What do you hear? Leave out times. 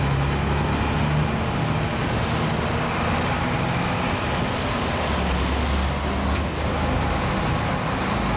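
Street traffic heard from a moving vehicle: steady engine hum and road rumble.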